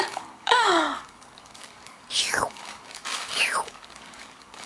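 Young children's breathy mouth sounds while licking ice-cream popsicles: a short falling vocal sound about a second in, then two breathy downward sighs about a second apart midway.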